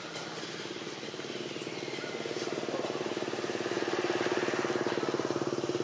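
A small engine running steadily with a fast even throb, getting louder from about halfway through.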